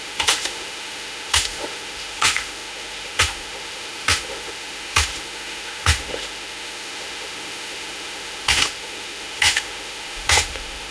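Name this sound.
hoe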